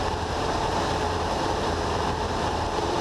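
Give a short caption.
A Cessna light aircraft's piston engine and propeller running steadily in flight, heard from inside the cockpit, with an even pitch and unchanging loudness.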